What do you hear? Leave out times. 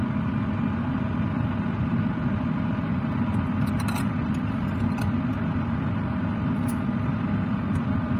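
Laminar air flow cabinet's blower fan running with a steady drone, over faint light clinks of steel forceps and glass petri dishes being handled on the steel work surface.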